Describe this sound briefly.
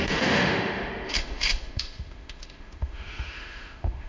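Gunshots echoing through an indoor shooting range.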